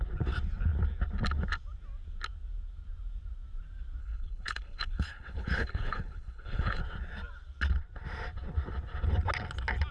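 Wind and handling noise rumbling on a handheld action camera's microphone, with scattered knocks and clicks, the loudest about five and eight seconds in.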